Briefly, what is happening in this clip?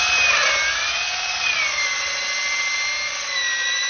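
Power drill boring a hole through a teak door for the lockset.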